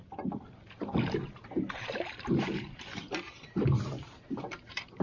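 A hooked walleye splashing at the surface beside an aluminum boat as it is scooped into a landing net, with irregular knocks and rattles against the hull; loud thumps come at the start and about four seconds in.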